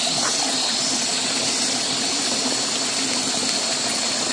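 River water flowing, a steady, even rushing noise.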